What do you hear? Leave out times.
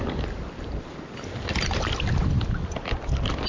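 Water splashing and sloshing as a hooked fish thrashes and rolls at the surface beside a boat.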